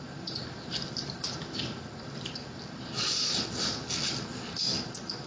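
Close-up eating sounds from picking steamed blue crab by hand: small clicks and crackles of shell and meat being pulled apart, then a short sucking slurp about two and a half seconds in as meat is eaten off the fingers, followed by a few sharp mouth clicks.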